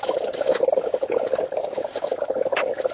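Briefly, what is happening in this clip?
Used engine oil pouring in a stream from a Toyota Prius C's oil pan drain hole into a drain pan.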